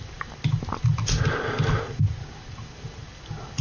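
A few faint, scattered clicks and taps from a computer mouse and keyboard, the sharpest about two seconds in.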